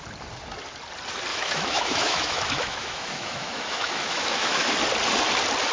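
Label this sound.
sea waves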